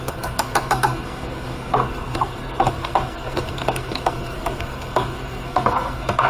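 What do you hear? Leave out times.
Spoons and stir sticks clinking and scraping against glass measuring cups as hot liquid soft plastic is stirred and flake powder is mixed in: irregular light clicks in clusters, over a low steady hum.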